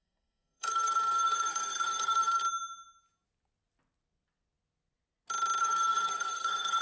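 Rotary desk telephone's mechanical bell ringing for an incoming call: two rings of about two seconds each, with a pause of nearly three seconds between them.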